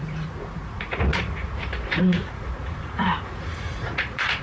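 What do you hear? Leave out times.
Close-miked eating sounds.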